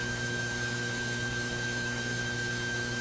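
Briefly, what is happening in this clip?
Steady electrical hum with a thin, high, constant whine over a bed of hiss, unchanging throughout.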